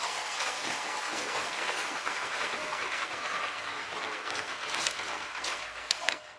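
Motorized brick-built model train, a modified Bluebrixx E320, running on plastic track: a steady noisy whirr and rattle of motor and wheels. There are a few clicks near the end before it falls quiet.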